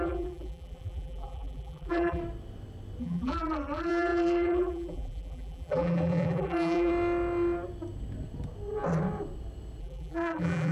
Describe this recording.
no cricket ... just fridge inside and distant human voices outside ... exercising creaking with already tired wooden doors inside